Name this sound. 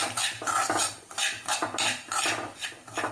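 stirring spoon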